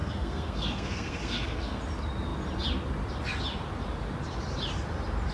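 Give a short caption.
Budgerigars and zebra finches calling.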